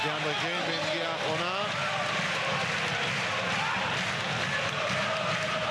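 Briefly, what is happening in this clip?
A basketball being dribbled on a hardwood court under steady arena crowd noise, with short squeaks from players' shoes.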